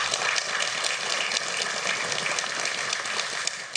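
Audience applauding: a steady, even crackle of many hands clapping.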